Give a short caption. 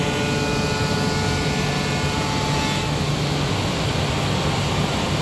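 SCM Tech Z2 CNC woodworking machining centre running with a steady, loud machine noise.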